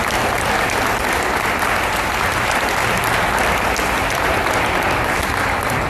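Applause: many hands clapping steadily, tapering off near the end.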